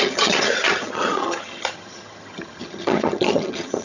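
Scraping at watercolour paper to lift paint: short scratchy strokes just after the start and again in a cluster about three seconds in, with a single sharp click in between.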